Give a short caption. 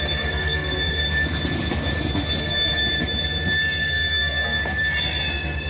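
Freight train tank cars rolling past: a steady low rumble of wheels on rail.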